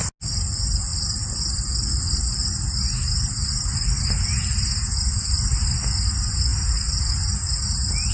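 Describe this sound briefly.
Late-summer prairie insect chorus, crickets among the singers: a steady, unbroken high-pitched trill, with a few short calls falling in pitch here and there.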